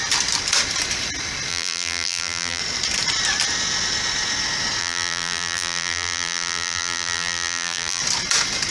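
Small battery motor of a toy car track set's lift whirring steadily as it carries cars up and down the tower, its whine dipping briefly about three and a half seconds in. Sharp clacks about half a second in and, louder, near the end.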